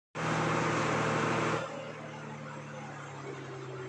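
Vehicle engines running on a steep mountain road: a loud rushing noise for about the first second and a half, then a quieter steady low engine hum.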